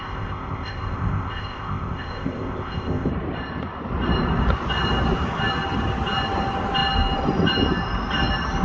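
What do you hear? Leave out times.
Diesel GO Transit commuter train approaching with a low rumble.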